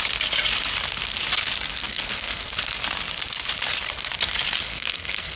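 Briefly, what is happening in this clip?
Wood campfire crackling under a spit-roasting pig, a dense run of small pops and snaps as the fire catches.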